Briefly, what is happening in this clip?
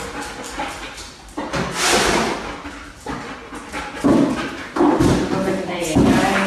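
A dog searching among cardboard boxes on a tiled floor: irregular knocks, scrapes and rustles of the boxes being bumped, stepped on and shifted, coming in clusters with quieter gaps between them.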